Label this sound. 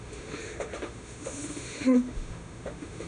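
voice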